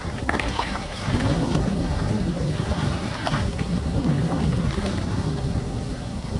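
River water lapping and splashing at the bank, with wind noise on the microphone and a faint steady hum underneath.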